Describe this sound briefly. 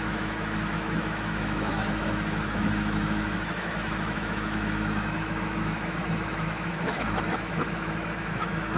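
JCB 3DX backhoe loader's diesel engine running steadily under load as the backhoe arm digs.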